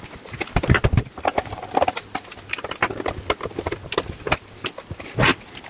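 Irregular clicks and knocks of a stripped stereo amplifier's sheet-metal chassis and hand tools being handled on a workbench, with louder knocks about half a second in and again near the end as the chassis is tipped up on end.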